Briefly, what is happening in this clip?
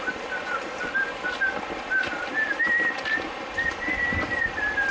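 A person whistling a tune: short clear notes stepping up and down, with a few longer held notes and slides.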